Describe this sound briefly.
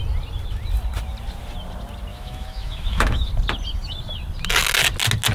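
Birds chirping and trilling over a steady low rumble.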